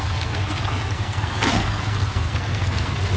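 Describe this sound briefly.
Shallow rocky stream rushing over small rapids, with a steady low rumble under it.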